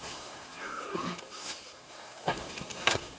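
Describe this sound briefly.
A dead tree rocked back and forth by hand, giving a series of sharp wooden cracks and snaps.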